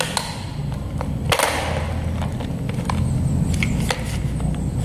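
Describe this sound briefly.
A plastic toy stunt car being handled on a tiled floor.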